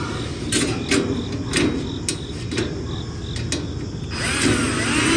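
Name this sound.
cordless drill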